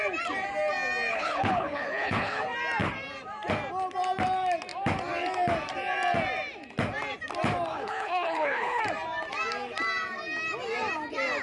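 Wrestling crowd shouting and chattering, many voices at once, including children. Through the middle there is a steady run of sharp hits, about three every two seconds, like rhythmic clapping or stomping from the crowd.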